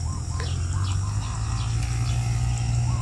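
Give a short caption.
Outdoor rural ambience: birds chirping and calling over a steady high insect buzz.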